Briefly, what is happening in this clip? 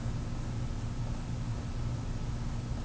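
Steady low hum with a light even hiss: room tone, with no distinct event standing out.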